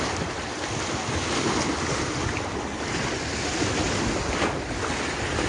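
Strong wind buffeting the microphone over waves washing against a rocky shore: a steady rushing noise.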